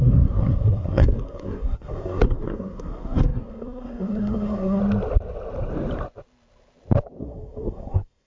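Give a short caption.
Muffled underwater rumbling and gurgling of water moving around a submerged camera.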